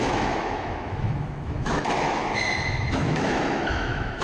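A squash ball being struck by rackets and hitting the court walls during a rally: about four sharp hits, a second or so apart, each ringing in the court. Shoes squeak briefly on the wooden floor between the hits.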